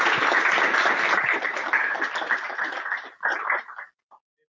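Audience applauding: many hands clapping at once, dying away about three and a half seconds in.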